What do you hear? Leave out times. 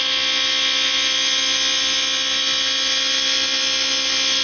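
Small handheld rotary tool (a mini Dremel-type drill) running with a steady high whine while drilling a hole through a baked polymer clay bead.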